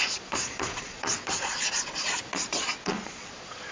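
Chalk writing on a blackboard: a quick series of short scrapes and taps, stopping about three seconds in.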